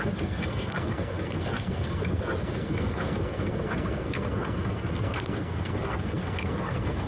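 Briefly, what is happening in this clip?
Wind rumbling on the microphone out on a small rowing or pedal boat on a lake, with scattered light ticks throughout.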